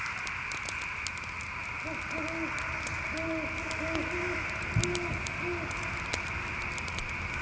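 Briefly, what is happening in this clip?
Campfire crackling over a steady chorus of crickets.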